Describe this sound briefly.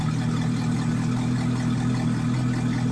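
Volvo Penta sterndrive boat engine idling steadily, just after starting.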